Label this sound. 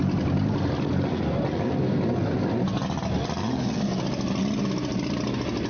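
race car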